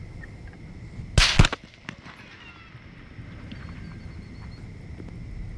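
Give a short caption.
Rifle shots at feral hogs at night: seven sharp, loud cracks in five groups.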